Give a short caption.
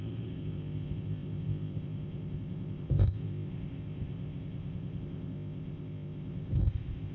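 Steady electrical hum and low rumble with a buzz of many evenly spaced steady tones.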